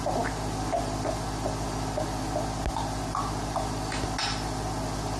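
Parrot making scattered soft clicks and short chirps, with one sharp click about halfway through and a quick rising whistle-like chirp soon after, over a steady electrical hum.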